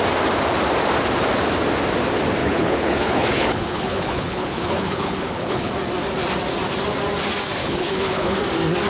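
Surf washing up on a beach for about four seconds, then a sudden cut to flies buzzing, a wavering steady hum, around rotting flesh.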